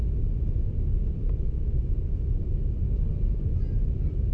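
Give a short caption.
Cabin noise inside an Airbus A380 on its descent to land: a steady, even low roar of engines and airflow. Faint, brief voices rise above it a few times.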